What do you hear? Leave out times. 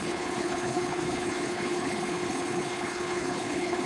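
Servo motor on a Siemens Simodrive 611U drive being test-run at about 2,670 rpm under speed control. A steady whir with a constant whine that does not change.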